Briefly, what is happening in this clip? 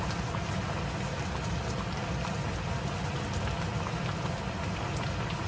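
Pot of kimchi and Spanish mackerel braise simmering on the stove: steady bubbling with scattered small pops.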